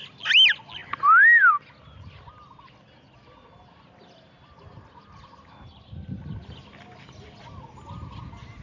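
Cockatiel giving two loud whistled calls about a second apart, each a quick rise and fall in pitch, followed by faint chirping and a few quick chirps near the end.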